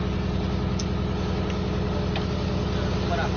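An engine aboard a fishing boat running steadily, a constant low drone with an even pulse.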